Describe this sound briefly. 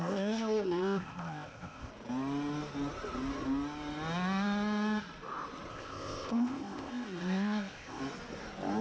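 Sur-Ron 7 kW electric dirt bike's motor whining, its pitch rising as the throttle opens and dropping back as it closes, over and over, over a steady hiss.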